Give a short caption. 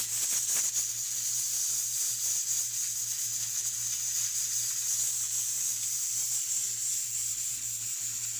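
Aluminium pressure cooker with a weighted valve letting off steam in a steady high hiss, the sign that it is up to pressure. A low steady hum runs underneath.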